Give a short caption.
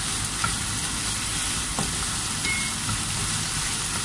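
Pork belly sizzling in soy and oyster sauce in a nonstick frying pan, a steady hiss, stirred now and then with a wooden spatula.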